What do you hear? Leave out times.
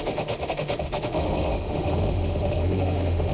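Yamaha WaveRunner four-stroke engine cranking on its starter with even, rapid strokes.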